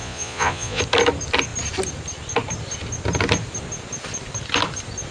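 PVC pipe and fittings of a foam-padded stand knocking and clicking as the supports are pushed onto the tees: a dozen or so irregular sharp taps and scrapes. A faint high pulsing insect call runs underneath.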